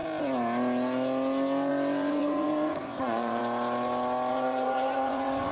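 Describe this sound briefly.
BMW E30 rally car's engine revving hard under acceleration.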